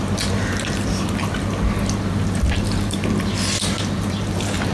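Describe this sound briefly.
Eating sounds of rice and curry eaten by hand: small wet mouth clicks and smacks, with light clicks of fingers on steel plates, scattered through.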